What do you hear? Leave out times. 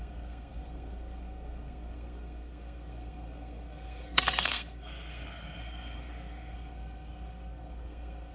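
Small metal parts of an ignition module being handled on a wooden workbench.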